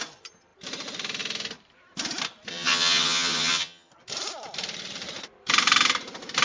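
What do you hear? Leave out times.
Screwdriver backing screws out of the plastic housing of an electric desoldering gun.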